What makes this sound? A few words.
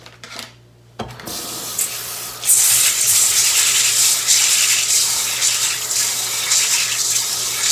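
water tap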